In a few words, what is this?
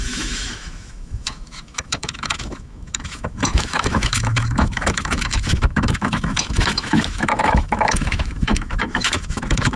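wrench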